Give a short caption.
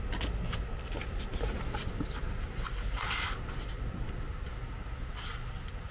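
A sheet of origami paper handled and folded by hand: soft rustling and crinkling as it is turned, unfolded and creased.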